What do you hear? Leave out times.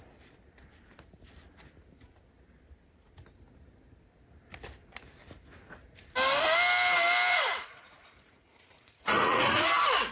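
Two sharp knocks.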